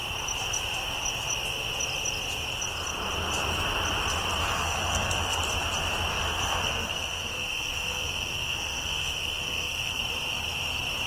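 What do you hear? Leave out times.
Night insect chorus of crickets.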